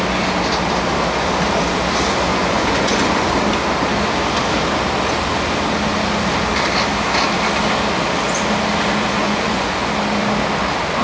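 Tracked hydraulic excavator working in a river: its diesel engine runs with a low drone that fades and returns as the arm and bucket move, over the steady rush of fast-flowing river water. A few faint clicks come through about two and a half and six and a half seconds in.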